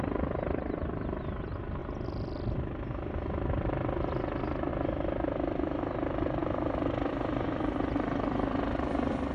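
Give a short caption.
Airbus H175 twin-turboshaft helicopter flying past low on its landing approach.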